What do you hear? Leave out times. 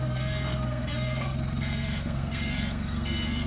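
TCM forklift's engine running steadily.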